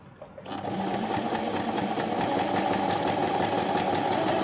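Singer SM-MC9116 electric sewing machine starting up just under a second in and stitching steadily through fabric, with a fast, even ticking of the needle stroke. The upper thread tension is set at zero for a test seam.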